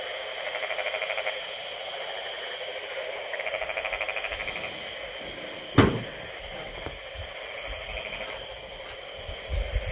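Frogs calling in the rice paddy: two bouts of rapid pulsed croaking, about ten pulses a second, one near the start and another around four seconds in, over a steady high-pitched hum. A single sharp click comes about six seconds in.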